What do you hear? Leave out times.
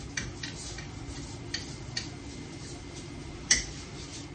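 Washed rice being scraped by hand out of a metal mesh strainer into a pan, with scattered light scrapes and clicks of metal, two of them sharper.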